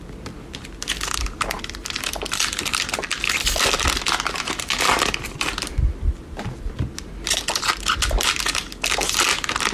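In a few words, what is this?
card pack wrapper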